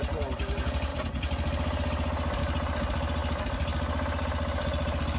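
Small engine running steadily with a fast, even beat, driving the machine that jacks a settled brick wall up and back on its foundation piers.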